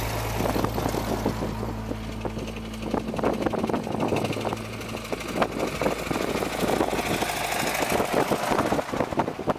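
Engines of vintage tractors running as they drive past one after another. There is a steady low drone for roughly the first half, then rapid, uneven exhaust beats as tractors pass close by.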